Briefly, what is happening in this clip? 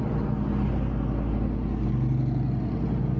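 Road traffic.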